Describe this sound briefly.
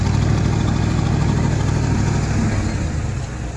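1968 Chevrolet C10 pickup's engine running while the truck is driven, its sound swelling several times as it accelerates and easing back in between.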